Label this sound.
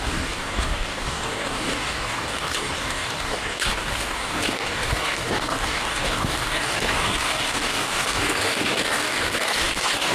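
stream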